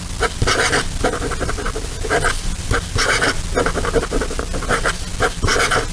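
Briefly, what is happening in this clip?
Pilot Falcon fountain pen with a soft-fine 14k gold nib writing quickly on notebook paper: a faint run of short, irregular scratching strokes.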